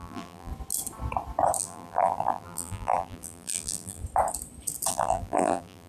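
Pomegranate being broken open and its seeds picked out by hand: a dozen or so short, irregular crackles and snaps of rind and seeds.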